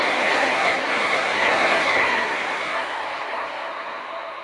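Shinkansen bullet train passing through a station at high speed: a loud, steady rush of air and wheel noise that fades away over the last couple of seconds as the train recedes.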